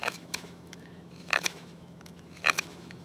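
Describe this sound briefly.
Victorinox Huntsman pocket-knife blade shaving fresh hazel wood while carving a flat.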